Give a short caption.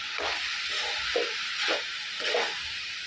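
Freshly added jackfruit pieces sizzling in hot oil and masala in a metal kadhai.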